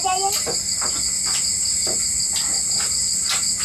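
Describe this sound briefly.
Steady chorus of crickets and other night insects, a high continuous trill, with a few light clicks and knocks over it.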